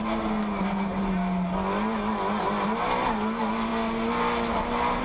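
Rally car's engine heard from inside the cabin while driving, its note holding fairly steady, then dipping and wavering from about two to three and a half seconds in before steadying again. A few sharp clicks come near the end.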